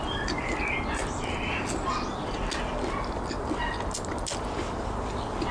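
A person chewing a mouthful of baguette sandwich, with a handful of sharp wet mouth clicks and lip smacks, including a smack about four and a half seconds in as fingers are licked. Faint bird chirps sound in the background near the start.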